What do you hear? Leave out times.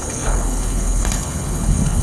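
A steady chirping of insects.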